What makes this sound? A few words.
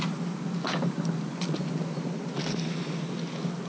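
footsteps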